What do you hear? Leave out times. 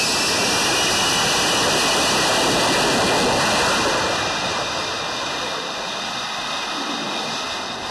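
Lockheed Martin F-35B Lightning II jet engine whining steadily.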